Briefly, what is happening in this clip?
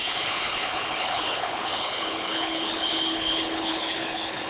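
Turbofan engines of taxiing jet airliners whining steadily.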